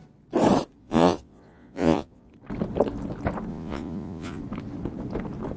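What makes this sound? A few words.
slurping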